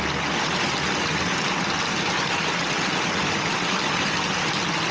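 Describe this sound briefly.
Small fountain jets splashing steadily into a stone basin: an even, unbroken rush of water, with a low steady hum underneath.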